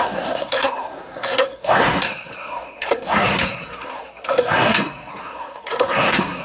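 Recoil starter rope of a Predator 212 single-cylinder engine on a gas pressure washer being pulled again and again, about one pull every second and a half, each a whirring sweep of rope and engine turning over with clicks. The engine is being cranked after a shot of fuel down the intake and does not catch.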